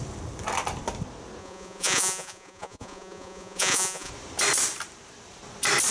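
Pneumatic brad nailer firing four times into wooden panels, each shot a short, loud burst, the middle two about a second apart, with lighter handling clicks before the first.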